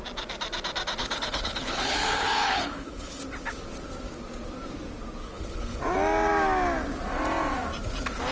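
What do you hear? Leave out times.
Penguins calling.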